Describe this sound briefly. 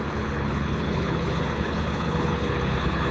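Farm tractor diesel engines running under load while working wet paddy mud. A steady engine note with churning noise grows slowly louder and shifts pitch a couple of times as the footage moves between tractors.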